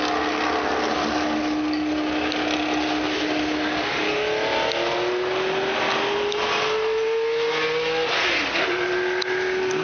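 Race car engines running at high revs out on the circuit: a sustained engine note that climbs in pitch in several steps from about three and a half seconds in, then drops sharply shortly before the end.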